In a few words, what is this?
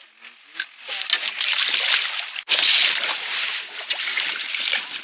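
water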